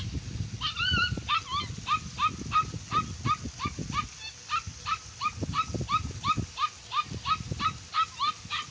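An animal calling over and over in short, high, upturned calls, about three a second, with a low rumble underneath.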